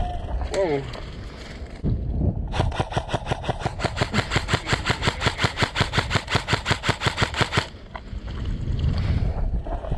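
Airsoft rifle firing one long full-auto burst, a rapid, even string of shots lasting about five seconds that cuts off suddenly.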